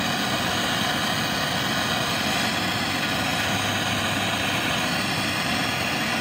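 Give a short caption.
MAPP gas torch flame burning with a steady hiss as it heats a fluxed copper line-set joint for soft soldering.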